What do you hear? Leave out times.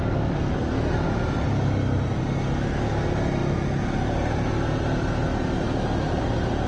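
ATV engine running under way on a dirt trail.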